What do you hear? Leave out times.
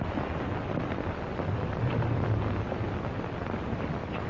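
Hiss and crackle from an old optical film soundtrack.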